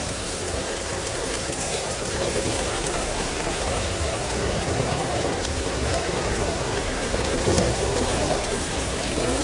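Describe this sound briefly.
Waterfall.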